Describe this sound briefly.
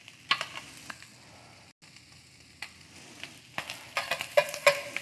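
A spoon clinking and scraping as barbecue sauce is scooped from a glass bowl and smeared across a slate serving plate, over a steady sizzle of food frying.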